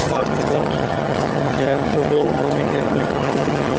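Indistinct talk from several people walking together, with the scattered footsteps of a group on dry dirt ground.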